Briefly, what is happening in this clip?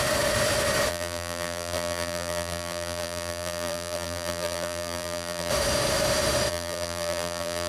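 TIG welding arc burning steadily on thin stainless steel as a bead is run along the outside corner of a joint: an even, continuous hiss with a constant mid-pitched tone under it.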